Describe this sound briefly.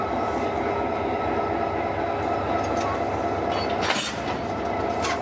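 Diesel locomotive engine idling close by, a steady drone with several tones in it, while it stands coupled to a coach.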